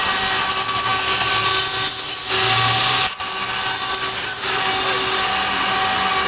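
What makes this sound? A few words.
CNC router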